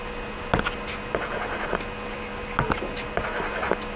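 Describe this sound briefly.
Stylus tapping and scratching on a tablet while handwriting: a handful of sharp clicks.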